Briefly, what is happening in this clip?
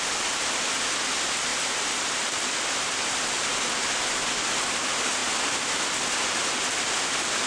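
Steady light rain, an even hiss of many small raindrops falling.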